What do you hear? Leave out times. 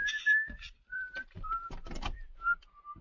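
A person whistles a string of short, steady notes, each a little lower than the one before, among scattered clicks and knocks.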